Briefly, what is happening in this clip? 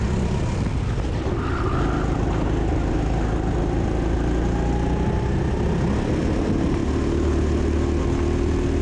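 Go-kart's small engine heard from on board, running hard, its pitch climbing on the straights and dropping into the corners again and again.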